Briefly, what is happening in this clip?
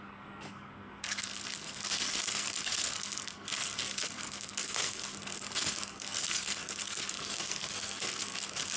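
Clear plastic packaging crinkling and fabric rustling as unstitched suits are pulled out of their packets and unfolded by hand.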